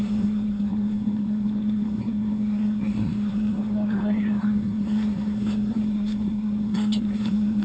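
Evinrude 150 outboard motor idling: a steady low hum at an even level throughout.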